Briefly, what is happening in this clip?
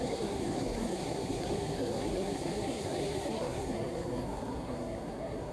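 Water pouring over a dam spillway.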